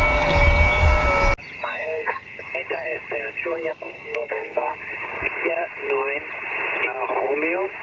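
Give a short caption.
Single-sideband voice from the QO-100 satellite coming out of an Icom transceiver's speaker.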